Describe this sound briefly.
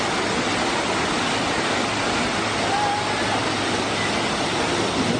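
Water pouring down a tall artificial rock waterfall into a rapids-ride channel: a loud, steady rush of splashing water.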